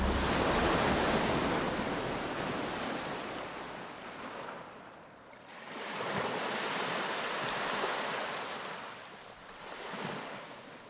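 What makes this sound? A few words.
ocean waves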